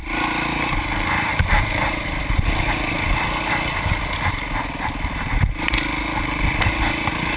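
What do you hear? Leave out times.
Off-road dirt bike engine running and revving under way, heard close from the rider's helmet camera, with frequent sharp knocks and rattles through the ride.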